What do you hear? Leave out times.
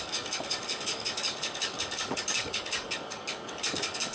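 A turning gouge cutting the face of a large laminated wooden platter spinning on a lathe: a steady hissing scrape of flying shavings that pulses rapidly.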